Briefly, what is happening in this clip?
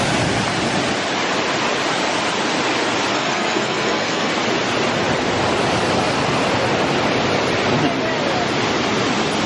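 Bond Falls' wide waterfall and river rapids rushing, a loud, steady wash of falling water.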